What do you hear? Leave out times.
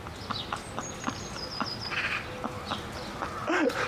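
Empty washing-machine drum turning, belt-driven from an upside-down bicycle worked by hand: a low steady rumble with scattered light clicks and rattles.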